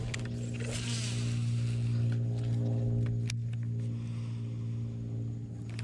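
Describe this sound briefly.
Bass boat's bow-mounted electric trolling motor running, a steady low electric hum.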